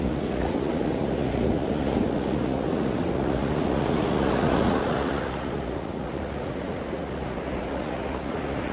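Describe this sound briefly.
Ocean surf washing onto the beach, with wind buffeting the microphone.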